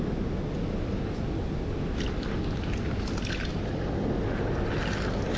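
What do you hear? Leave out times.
Steady wind noise on the microphone over surf wash.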